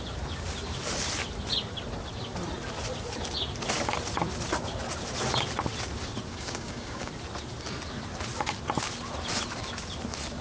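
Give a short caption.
Irregular short, sharp clicks, often in quick pairs, over a quiet outdoor background.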